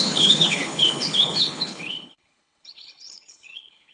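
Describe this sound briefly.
Woodland birds singing and chirping.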